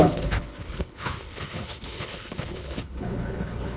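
A sharp knock with a brief ring, then a steady hiss lasting about two and a half seconds: an aerosol cleaner being sprayed onto a surface grinder's magnetic chuck. Near the end a low steady hum takes over.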